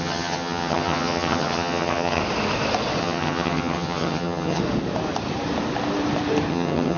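Steady rushing noise of wind buffeting the microphone, with a faint steady hum for about a second near the end.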